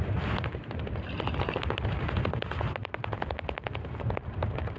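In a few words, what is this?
wind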